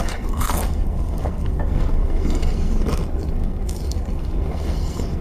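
Close-miked eating sounds: soft chewing and mouth clicks as food is chewed, with a few short smacks over a faint steady low hum.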